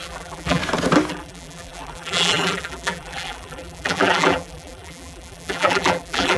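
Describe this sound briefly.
Manual typewriter clacking.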